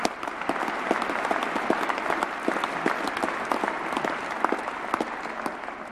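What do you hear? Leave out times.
Audience applauding, many people clapping.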